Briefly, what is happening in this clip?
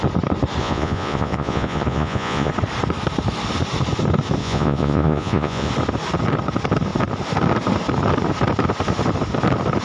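A passenger train running at speed, heard from an open window of the coach.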